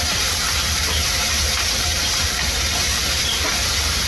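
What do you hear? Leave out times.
Chopped steak, chicken and scrambled eggs sizzling in a frying pan while a spatula stirs and turns them. A steady frying hiss runs underneath scattered clicks and scrapes of the spatula against the pan.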